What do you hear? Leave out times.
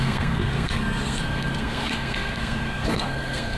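Close-up eating sounds of people chewing grilled chicken and rice by hand: wet mouth noises and small clicks.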